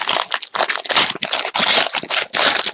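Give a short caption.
Sealed foil trading-card pack being opened by hand.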